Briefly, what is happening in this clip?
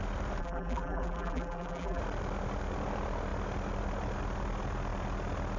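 Helicopter in flight: steady engine and rotor drone with a constant low hum. The tone changes abruptly a few times, as shots are cut together.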